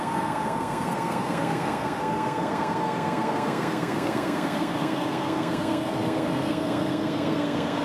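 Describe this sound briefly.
Helicopter underwater egress trainer cabin being lowered on its crane hoist into a pool and sinking: a steady rushing noise of machinery and water.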